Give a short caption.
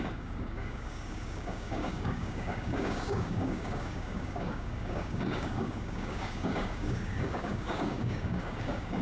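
KiHa 200 series diesel railcar running, heard from inside the carriage.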